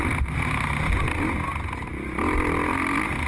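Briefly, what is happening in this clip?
Motocross bike's engine running hard under race throttle, its pitch rising and falling as the rider accelerates and backs off over jumps and corners, heard close up from a camera mounted on the bike.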